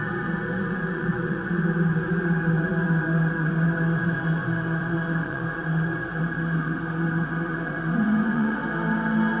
Floating Point Float Centre, Pangbourne - Float Tank Hydrophone
Hydrophone recording of the first eleven minutes of an hour-long floating session. Recorded on a SoundDevices SD788T with a matched pair of JRF Hydrophones placed either side of the float tank.
Reading, UK